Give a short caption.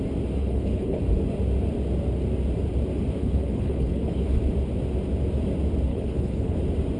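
Bombardier Dash 8 Q400's PW150A turboprop engines and propellers running during taxi, heard inside the cabin as a steady drone over a low rumble.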